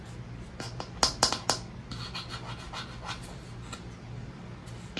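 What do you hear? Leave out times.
Toys being handled by hand.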